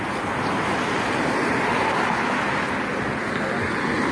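Steady rushing outdoor noise that cuts off abruptly right at the end.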